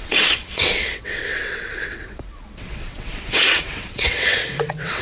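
A young woman crying: a few sharp, wet sniffs and shaky breaths. The loudest sniff comes a little past halfway.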